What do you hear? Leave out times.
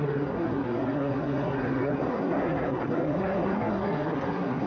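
A vehicle passing by.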